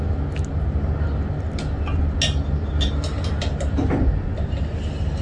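Light kitchen handling: a few short clicks and taps about midway, from a steel mixing bowl and a ceramic plate as balls of tuna mixture are rolled by hand and set down. A faint low hum runs underneath.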